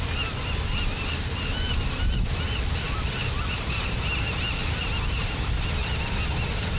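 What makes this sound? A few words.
sea lion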